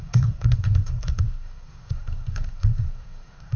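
Typing on a computer keyboard: a quick, irregular run of keystrokes while a line of code is entered.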